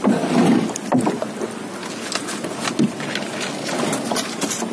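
Knocks and bumps on a small fishing boat's hull with water sloshing and splashing, as a fisherman leans over the side to pull in a floating net by its float; a sharp knock stands out about a second in.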